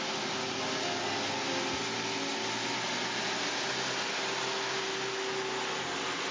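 Engine of a tourist road train running steadily as the train drives up and passes close by.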